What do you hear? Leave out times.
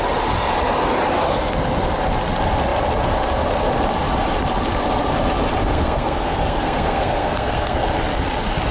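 Steady road noise from riding a Spark Cycle Works Bandit electric moped on a wet road: wind buffeting the chest-mounted microphone and tyres hissing on the wet surface.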